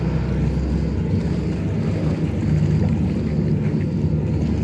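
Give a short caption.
Steady engine drone of a distant amphibious firefighting aircraft skimming the sea to scoop water, mixed with wind noise on the microphone.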